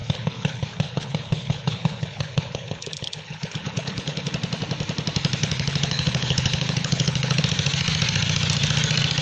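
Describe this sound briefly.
A small engine running, first in slow regular beats.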